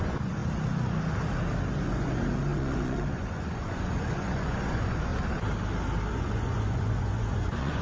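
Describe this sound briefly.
Steady outdoor noise with engines running, their low hum shifting abruptly several times.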